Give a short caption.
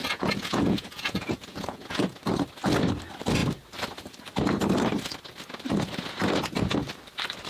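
Broken concrete chunks being picked up off a rubble-strewn floor and tossed into a pickup truck bed full of concrete: about a dozen irregular heavy clunks of concrete hitting concrete, with gritty scraping of rubble between them.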